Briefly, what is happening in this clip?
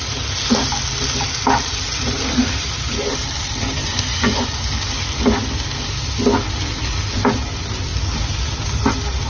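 Masala and green peas sizzling in a non-stick frying pan while a wooden spatula scrapes and taps against the pan in stirring.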